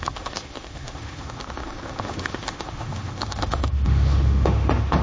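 Compact hand bike pump being worked to inflate a small riding-mower tire, giving a run of short clicks from the pump strokes. A low rumble comes in during the second half.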